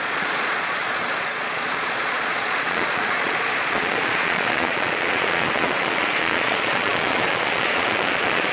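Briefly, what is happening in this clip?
Steady rush of air over the onboard wing camera of a BVM F9F-6 Cougar turbine RC jet in flight.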